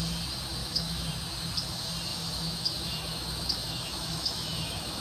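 Outdoor ambience: a short high chirp repeating about once a second over a low, steady rumble and hum.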